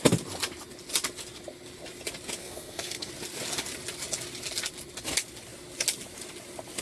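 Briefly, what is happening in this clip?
Frozen fen pi (mung-bean starch sheets) crackling and snapping as they are pulled and torn apart by hand, with many sharp, irregular cracks.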